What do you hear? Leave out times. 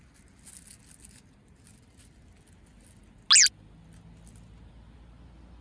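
Low, steady outdoor rumble, with a few faint ticks, from the lakeshore at night.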